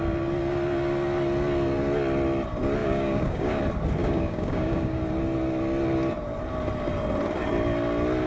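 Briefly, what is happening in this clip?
Dirt bike engine running under way, its pitch rising and falling as the throttle changes.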